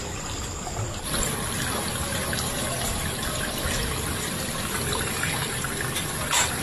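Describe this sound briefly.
Water trickling and splashing steadily over a small homemade cement waterfall fountain.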